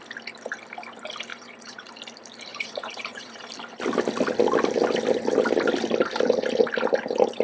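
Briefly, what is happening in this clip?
Running water splashing and dripping.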